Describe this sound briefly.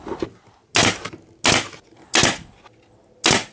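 Drill with a countersink bit boring pilot holes into a plywood top.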